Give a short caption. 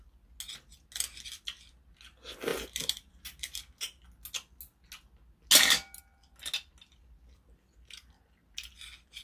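Close-up chewing of shellfish, with scattered small clicks of metal chopsticks. Four sharp clinks of the chopsticks against a ceramic platter ring briefly.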